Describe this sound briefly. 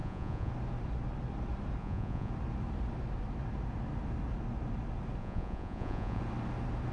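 1953 Chevrolet panel truck's inline-six engine running steadily at cruising speed, with road noise, heard from inside the cab; the ride is pretty smooth.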